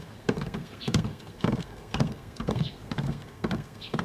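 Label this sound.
footsteps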